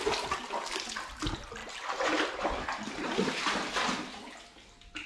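Shallow cave water splashing and sloshing in irregular surges as someone moves through it; it dies down near the end.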